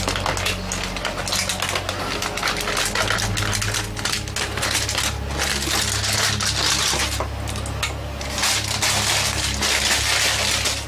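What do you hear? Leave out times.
Aluminium foil crinkling as it is handled and peeled back.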